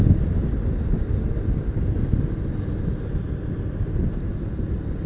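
Honda VT750S V-twin motorcycle cruising along an open road, its engine rumble mixed with wind buffeting on the microphone, steady throughout.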